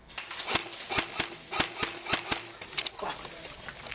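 Airsoft gunfire in a plywood-walled arena: about ten sharp cracks in an irregular string over two and a half seconds, with a faint hum beneath, stopping about three seconds in.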